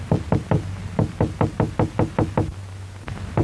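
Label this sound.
hammer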